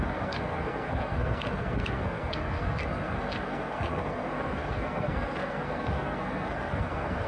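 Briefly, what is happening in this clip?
Eating by hand: fingers mixing rice into egg curry on a steel plate and chewing, with scattered soft thumps and a few short clicks over a steady rushing background noise.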